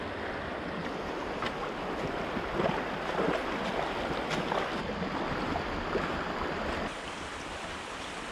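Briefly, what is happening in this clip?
Shallow rocky creek rushing and gurgling over stones, heard close to the water's surface.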